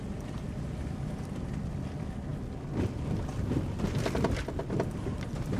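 Car driving over a potholed road, heard from inside the cabin: a steady low engine and road rumble, with short knocks and jolts coming more often from about three seconds in as the wheels hit the holes.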